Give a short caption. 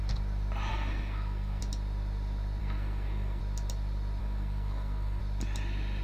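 About five computer mouse clicks spread out, each a quick double tick of press and release, over a steady low electrical hum.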